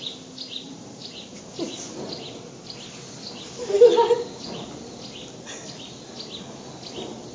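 A bird calling in short, high, repeated chirps, about two a second. About three and a half seconds in there is one brief, louder, voice-like sound.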